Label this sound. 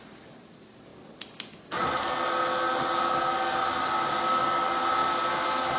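blind motor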